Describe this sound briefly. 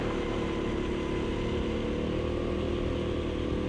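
Go-kart engine running hard under throttle.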